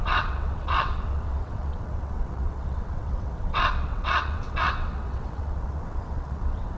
A crow crows, then a more distant jay screeches harshly before two ravens take over with their majestic croaks. This is one of my favourite bird calls, instantly recognisable. There is a softeness but these sounds carry a long distance, especially when uttered high in flight.
Deutschland, November 2021